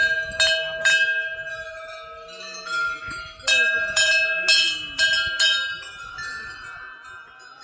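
Hindu temple bells rung by hand: two runs of strikes about two a second, the ringing tones overlapping and dying away between them. The sound cuts off suddenly near the end.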